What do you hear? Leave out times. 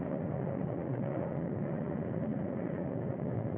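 Steady drone of a running engine.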